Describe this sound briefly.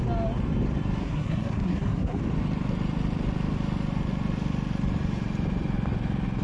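Steady low rumble of a moving road vehicle with wind buffeting the microphone, as heard by a rider in the open air.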